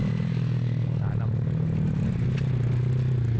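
Small motorcycle engine running as the bike rides past close by, a steady low engine note that sinks slightly in pitch as it goes.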